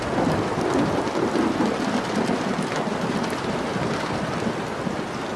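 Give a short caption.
Heavy rain falling steadily.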